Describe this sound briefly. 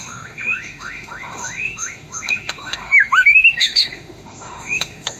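White-rumped shama (murai batu) singing continuously in bursts of rapid, varied whistles, chirps and harsher notes, with short pauses between phrases.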